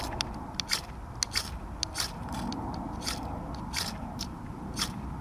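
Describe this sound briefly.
Knife blade shaving thin curls off a dry wooden stick, carving a feather stick for fire tinder.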